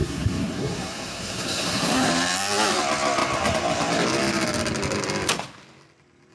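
An engine revving up and down, then a single sharp rifle shot about five seconds in, after which the sound cuts away.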